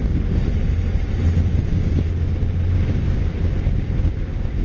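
Motorcycle riding at freeway speed: wind rush over the microphone mixed with engine and road noise, a steady low rumble with a hiss on top.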